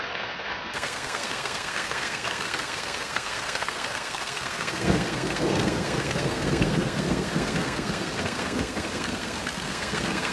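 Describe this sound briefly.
Steady heavy rain.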